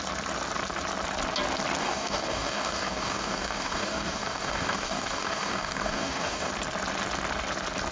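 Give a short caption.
Chicken adobo simmering in its soy-vinegar sauce in a stainless steel pot, a steady bubbling and sizzling. A spoon stirs through it, with a few sharp clinks of the spoon against the pot.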